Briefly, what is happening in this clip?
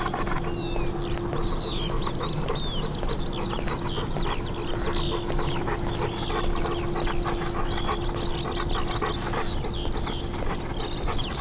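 A golden retriever panting in long rhythmic spells, with birds chirping and a steady hum underneath.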